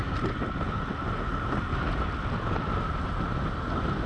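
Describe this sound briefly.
Wind buffeting the microphone on a fast downhill ride: a steady low rumbling rush, with a thin steady high whine over it.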